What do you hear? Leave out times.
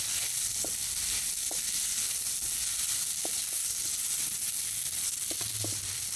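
Chopped green herbs frying in oil in a wok, sizzling steadily, with a wooden spatula scraping and knocking against the pan.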